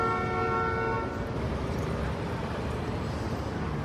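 City street traffic noise with a vehicle horn sounding once, a held tone lasting about a second and a half at the start.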